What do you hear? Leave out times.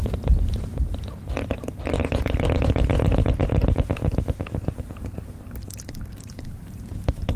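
Fingertips scratching and rubbing directly on a pair of pencil condenser microphones, a dense crackle with a deep rumble.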